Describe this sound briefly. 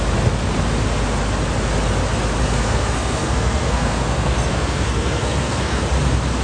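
Fast-flowing flash floodwater rushing down a street in a torrent.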